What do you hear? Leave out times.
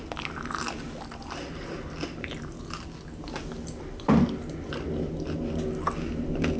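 Close-miked eating: biting into and chewing chicken wings and a slice of gluten-free pizza, many short crackly mouth sounds.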